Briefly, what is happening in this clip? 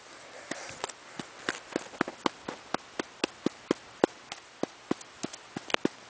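A stick beating a large, dry, ripe puffball mushroom: quick dry papery taps.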